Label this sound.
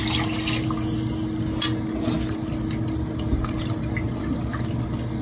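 pouring water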